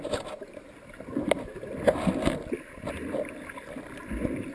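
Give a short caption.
Muffled underwater water noise and gurgling, heard through a GoPro's sealed dive housing, with scattered small knocks and an uneven rise and fall.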